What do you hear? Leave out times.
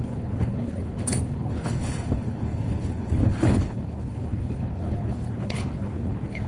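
Scattered metallic clicks and clinks of a long-handled socket wrench on the cylinder-head bolts of a bare Nissan V6 engine being tightened, over a steady low rumble.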